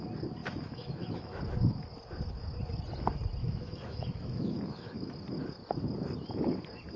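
Insects singing in a steady high-pitched chorus, over a low rumbling noise.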